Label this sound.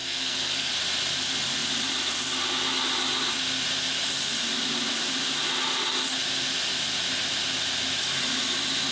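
belt grinder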